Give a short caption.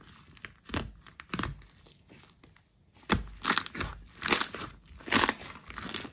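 Slime being squeezed and pressed by hand, giving dense runs of crackling, crunching pops with a couple of short lulls.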